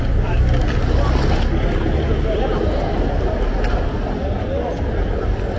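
Busy street ambience: many people talking in the crowd around, over a steady low rumble of traffic.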